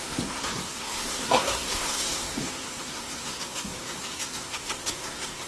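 A bed bug detection dog breathing hard as it searches, panting and sniffing, with a run of short, quick sniffs near the end.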